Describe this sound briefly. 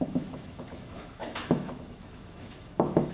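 Marker pen writing on a whiteboard.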